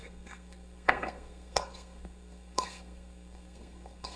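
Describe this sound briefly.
Light clinks against a stainless steel mixing bowl as a salad is mixed: a few soft ticks.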